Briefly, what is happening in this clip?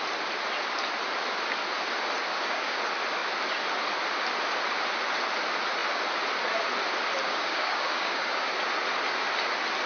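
Heavy rain pouring steadily onto a city street, an even hiss, with tyres swishing through the wet road as cars pass.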